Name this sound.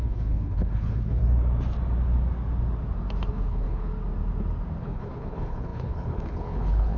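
car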